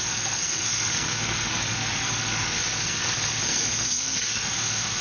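Ship's engine running aboard a docked landing craft, a steady low hum with an even hiss above it that holds unchanged throughout.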